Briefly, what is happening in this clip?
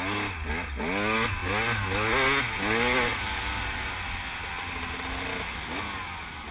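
Enduro dirt bike engine pulling hard and shifting gears, its pitch climbing and dropping again several times, with wind rumbling on the microphone.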